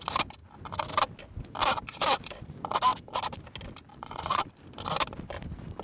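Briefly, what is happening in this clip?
Cordless drill with a countersink bit run in short bursts, drilling pilot holes into wood, with scraping and clattering between them.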